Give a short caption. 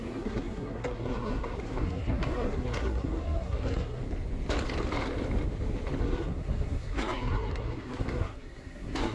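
Mountain bike riding fast over a dirt trail: wind buffeting the handlebar-mounted microphone and tyres rumbling, with frequent clattering knocks from bumps.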